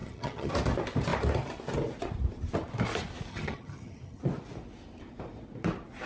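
Cardboard packaging being handled: a busy stretch of scraping and knocking as the box's inner lid and insert are moved, then a few separate sharp knocks as the laptop is lifted out and set down on the box.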